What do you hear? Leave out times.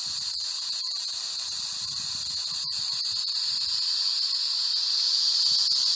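Ghost Radio app playing its static.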